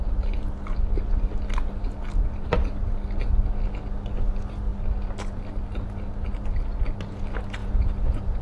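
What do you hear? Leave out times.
A man chewing and biting into a Roti John, a soft bread roll loaded with chicken filling, vegetables and cheese, with many small scattered wet clicks from the mouth and fingers. A steady low hum runs underneath.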